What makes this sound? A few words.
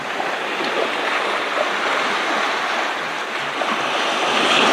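ocean waves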